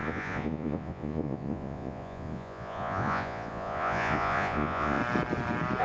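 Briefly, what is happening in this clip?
A small aircraft engine droning.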